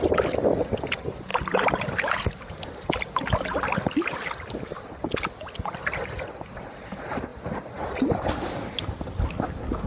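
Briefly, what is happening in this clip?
Kayak paddle strokes dipping and splashing in the water, with irregular sharp knocks and clicks scattered throughout.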